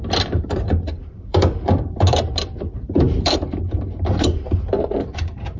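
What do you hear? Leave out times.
Ratchet wrench clicking and metal clinks from undoing the 10 mm nuts on a fuel pump assembly's mounting flange. The clicks and knocks come in irregular clusters with short pauses between them.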